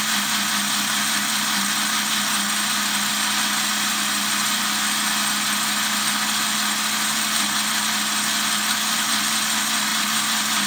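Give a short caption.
Countertop electric blender running steadily, blending milk and garlic for garlic sauce, with a steady motor hum.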